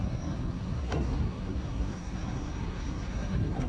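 Steady rumble and hiss of distant jet engines from a regional jet taxiing at an airport, with a faint high whine coming and going.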